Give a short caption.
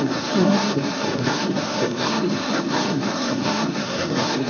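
Epson Stylus S22 inkjet printer, converted for direct-to-garment printing, printing onto fabric.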